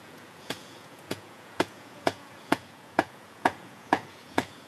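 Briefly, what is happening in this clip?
A wooden mallet carved from a log section pounds a sharpened wooden stake into the ground.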